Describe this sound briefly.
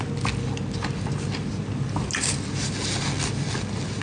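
Close-miked eating of whole marinated shrimp: scattered bites, shell crunches and wet chewing and sucking, over a steady low hum.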